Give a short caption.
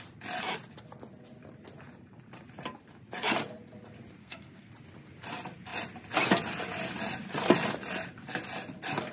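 Steel chain and the small Mighty Kat crawler bulldozer clanking and creaking in irregular bursts as the machine is dragged forward on its tracks by a hand chain fall.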